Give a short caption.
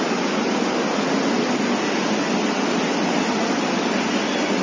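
A steady, even rushing noise with no breaks and no change in level throughout.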